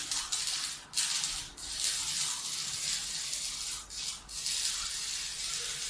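Electric arc welding on a galvanized iron handrail: the arc hisses steadily, broken by a few short pauses as it drops out for a moment.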